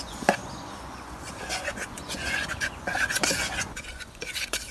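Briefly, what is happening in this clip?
Metal spoon stirring melted chocolate in a small Vango non-stick saucepan, with light scrapes and clicks against the pan. Birds call faintly now and then.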